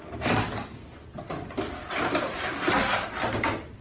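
Cardboard packaging being opened and its contents handled: a short scrape about half a second in, then a longer stretch of rustling and scraping.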